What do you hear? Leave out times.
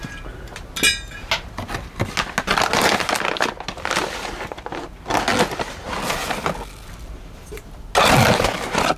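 Coffee being made in a stainless steel French press: water poured in, grounds tipped from a foil bag, and several sharp metal clinks and knocks of the pot and its lid.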